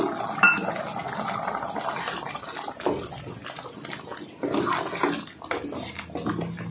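Wooden spatula stirring thick chicken gravy in a steel pot: irregular wet sloshing and squelching, with short scrapes against the pot.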